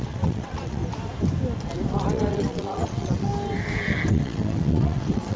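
Haflinger horse cantering on grass, its hooves making repeated low, muffled thuds, with voices in the background.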